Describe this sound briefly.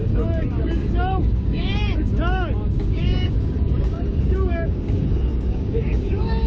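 Steady drone of a small jump plane's engine and propeller heard from inside the cabin during the climb, with indistinct voices raised over it.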